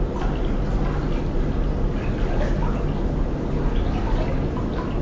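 Water dripping irregularly over a steady low rumbling drone, a dank, echoing ambience.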